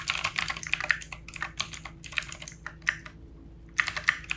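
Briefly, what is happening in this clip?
Fast typing on a computer keyboard: quick runs of key clicks broken now and then by short pauses.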